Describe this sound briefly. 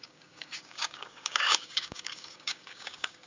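A small thin cardboard box being opened and unfolded by hand.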